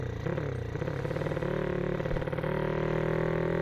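Loud motorcycle engine of a homemade motorized bicycle under way. The revs drop and climb back in the first second, then hold steady, a little louder from about two-thirds of the way through.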